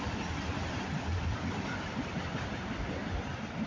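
Freight train of empty auto rack cars rolling past: a steady low rumble of wheels on rail.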